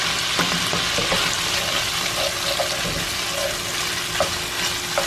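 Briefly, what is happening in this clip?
Sliced beef-and-pork sausage and onions sizzling steadily in bacon grease and butter in a stainless steel skillet.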